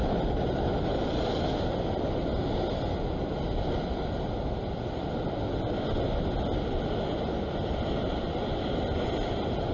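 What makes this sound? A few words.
ocean surf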